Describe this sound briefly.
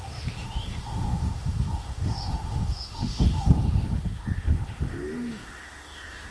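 Savanna birds chirping and calling.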